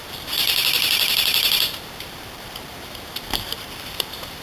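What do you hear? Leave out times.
Airsoft gun firing on full auto in four bursts of rapid clicking shots, two short and two longer.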